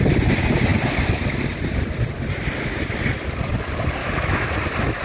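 Wind buffeting the microphone over small waves washing onto a sandy beach.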